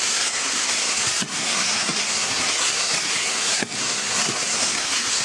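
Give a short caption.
Fireworks display: a dense, continuous barrage of rapid crackling shots with a few sharper bangs.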